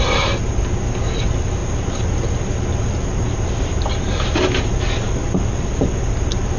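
A man exhales hard through an open mouth, his mouth burning from Carolina Reaper pepper. Then a plastic gallon milk jug is handled with a few light clicks and one sharp click before he drinks from it, over a steady low rumble.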